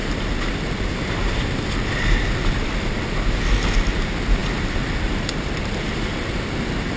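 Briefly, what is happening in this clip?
Steady rush of river water.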